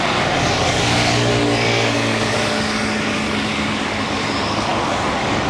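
SBB Re 460 electric locomotive running light past on the tracks below. A low hum from its electric drive is strongest in the first half, over a steady rumble of wheels on rail.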